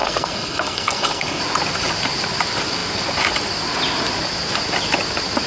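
Light irregular clicks and rustles of hands knotting fibrous cord around a wrapped banana-stem bundle, over a steady high insect drone.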